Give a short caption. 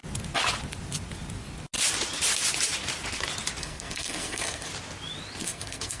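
Dry leaves and twigs rustling and crackling in irregular bursts, as bare feet tread through leaf litter and sticks are handled.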